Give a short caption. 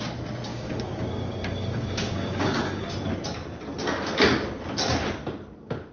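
Sectional garage door mechanism running: a steady hum with a faint high whine and a rattle of the door on its steel tracks.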